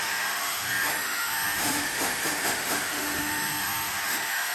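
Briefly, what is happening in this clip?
Electric rotary hammer in chisel mode running, its motor whine steady under rapid hammering as the chisel bit breaks old plaster and mud render off a brick and adobe wall, with short knocks of chunks breaking away.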